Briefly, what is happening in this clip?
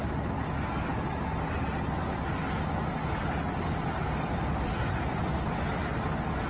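Fire engine's diesel engine running at low speed as the truck manoeuvres, a steady low rumble throughout, with a few short hisses.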